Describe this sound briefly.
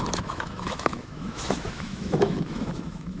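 Irregular light knocks and clicks of gear and hands against a plastic kayak hull, with handling rustle.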